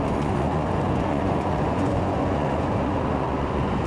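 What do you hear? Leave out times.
Hitachi EX15-1 mini excavator's diesel engine running steadily under load while the arm digs dirt.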